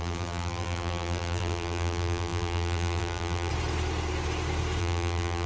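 Kubota DC-105X combine harvester's diesel engine idling steadily, a loud, even low drone.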